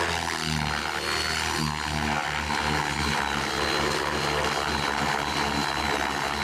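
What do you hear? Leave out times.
Align T-Rex 600E electric RC helicopter in flight: a fast rotor chop under a steady high motor whine.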